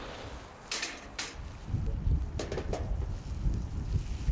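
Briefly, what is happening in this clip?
Onions and peppers sizzling in a large steel frying pan on a grill, with gusts of wind buffeting the microphone.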